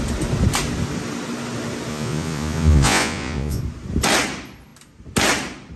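Hi-Point 995 9mm carbine being fired semi-automatically: four shots roughly a second apart in the second half, after a single sharp crack about half a second in.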